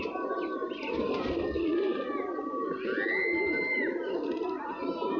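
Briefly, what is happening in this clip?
A flock of white domestic pigeons cooing continuously in their loft, a low wavering murmur of overlapping coos.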